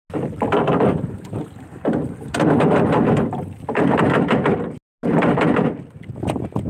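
Fishing net being hauled by hand into a boat's hull in repeated pulls, about seven rushes of rustling and scraping as the mesh drags over the wood, with wind on the microphone.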